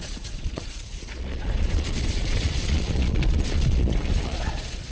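Bicycle tyres rolling through wet mud and puddles on a trail, with wind buffeting the action camera's unshielded built-in microphones, building to its loudest about two thirds of the way through. A single sharp click about half a second in.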